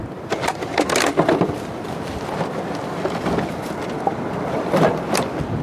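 Rubbish clattering and rustling as it is handled and packed into a woven sack. There is a cluster of sharp knocks about a second in and two more near the end, over a steady hiss.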